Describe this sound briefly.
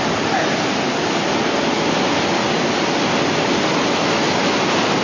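Ocean surf breaking on the beach below, a steady even roar.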